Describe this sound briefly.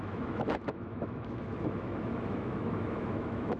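Subaru Impreza's FB20 flat-four engine running under way, with steady road noise, heard inside the cabin. A few sharp knocks come through here and there.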